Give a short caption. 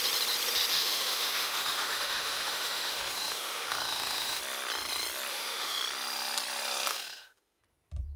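MUSASHI WE-700 corded electric weeding vibrator running with its vibrating blade in the soil, a steady buzz with a high, wavering whine.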